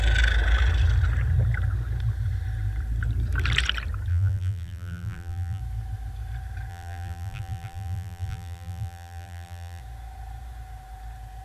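Air bubbles and water rushing around a submerged camera as it sinks through a lake: a deep rumble with bubbling, loud at first and fading. A sharp splash-like burst comes about three and a half seconds in, and a steady thin tone sets in a little later.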